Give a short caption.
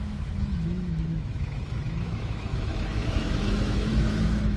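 Traffic and engine noise heard from inside a moving car: a steady low rumble.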